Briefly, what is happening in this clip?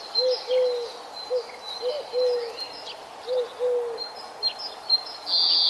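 Birds calling: about ten short, low cooing notes in an irregular string.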